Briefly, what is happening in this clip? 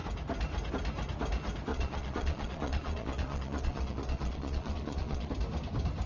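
Antique heavy farm tractor engine running at a slow, even beat.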